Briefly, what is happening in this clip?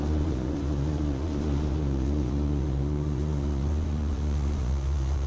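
Boat motor running steadily under way, with water and wind noise over it.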